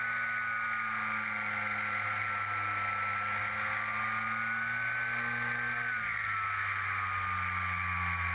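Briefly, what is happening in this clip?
Brushless electric motor and propeller of an RC plane whining in flight.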